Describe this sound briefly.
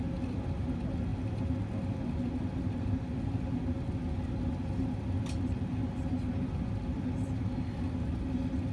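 Airbus A380 airliner cabin noise by the window: the steady drone of the jet engines and rushing airflow, with a constant low hum, during the descent on approach.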